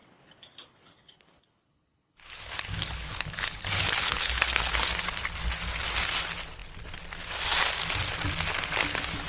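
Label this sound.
footsteps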